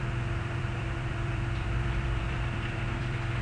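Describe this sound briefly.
Steady low electrical hum under a constant hiss.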